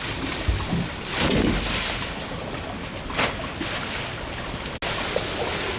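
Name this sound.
strikes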